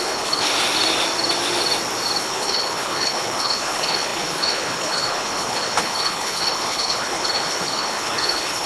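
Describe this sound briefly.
Insects chirping in a steady evening chorus.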